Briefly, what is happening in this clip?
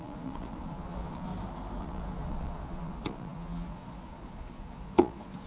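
Small metal tool scraping and clicking against the aperture assembly of a Tair-11 lens as the ring holding the aperture blades is worked loose. Faint handling noise.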